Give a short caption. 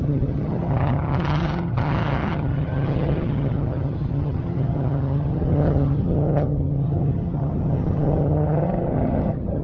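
Ford Mustang engines revving and accelerating, their pitch rising and falling again and again as the cars pull away and change gear, over a steady low engine and road rumble.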